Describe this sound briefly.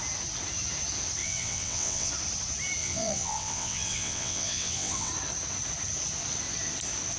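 Tropical forest ambience: a steady high-pitched insect drone, with a few short animal calls.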